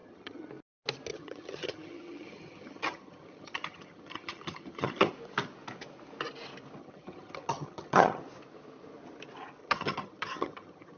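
Irregular clicks and knocks of vintage HO gauge model locomotives being handled and set down on a wooden table, plastic and metal tapping against wood and track, with one sharper knock a little past the middle.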